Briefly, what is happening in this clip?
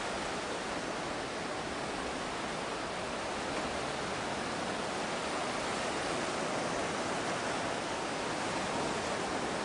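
Ocean surf breaking on a sandy beach.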